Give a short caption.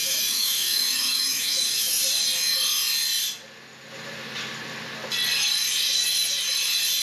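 Motor-driven grinding wheel sharpening the edge of a large steel knife: a loud, harsh, steady grinding.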